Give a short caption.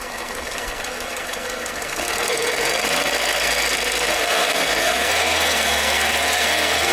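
Toyota 1.5-litre 12-valve four-cylinder engine with distributor ignition running after its corroded distributor cap and rotor were cleaned.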